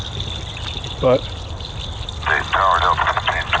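Soapy wash water pouring steadily out of the open bottom drain valve of a plastic IBC tote and splashing onto the ground as the tank is drained.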